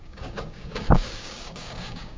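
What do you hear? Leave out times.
A rag rubbing back and forth along the wooden edge of a dinghy hull, wiping it down with denatured alcohol.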